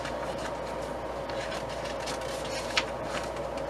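Electric fan running with a steady hum and whoosh, with one brief click from items being handled about three seconds in.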